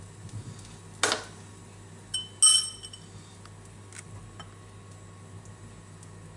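Kitchenware handled while batter and spices are worked: a short scrape about a second in, then a metal spoon clinks once against crockery with a brief ring, followed by a few faint light taps.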